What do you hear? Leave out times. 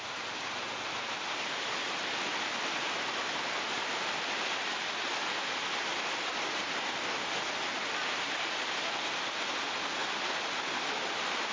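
Heavy rain pouring steadily onto trees and foliage, a dense, even hiss that does not let up.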